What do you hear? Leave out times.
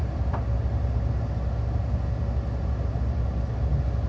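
School bus engine idling steadily while parked, a constant low hum with a faint steady whine above it.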